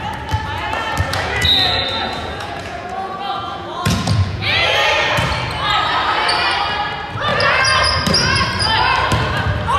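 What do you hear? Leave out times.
Indoor volleyball play in a large, echoing gym: players shouting and calling out, with sharp ball hits and bounces on the hardwood floor.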